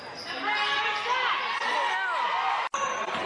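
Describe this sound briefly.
Live sound of a basketball game in a gym: the ball bouncing on the hardwood, sneakers squeaking and players and spectators calling out, all echoing in the hall.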